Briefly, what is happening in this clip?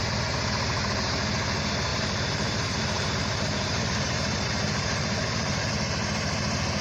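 Mini crawler-track rice combine harvester running steadily as it cuts and threshes standing rice: an even, unchanging engine and machinery drone.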